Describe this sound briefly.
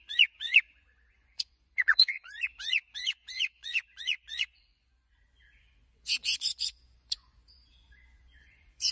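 White-rumped shama (murai batu) singing.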